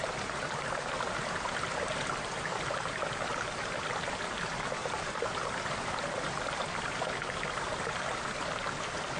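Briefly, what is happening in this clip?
Shallow stream babbling over rocks: a steady rush of flowing water, full of small splashes and trickles.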